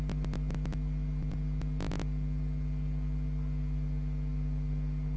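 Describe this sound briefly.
Loud, steady electrical hum made of several fixed tones, unchanging throughout.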